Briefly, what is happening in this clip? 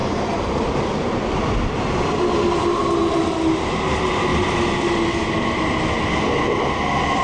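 Subway train pulling into the platform.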